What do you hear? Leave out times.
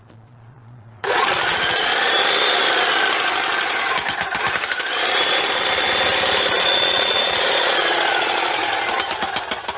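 Electric demolition jackhammer hammering continuously.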